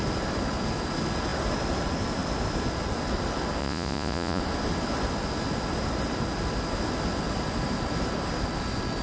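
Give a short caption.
Radio-controlled model aircraft's motor and propeller, heard from its onboard camera: a steady high whine over loud wind rush.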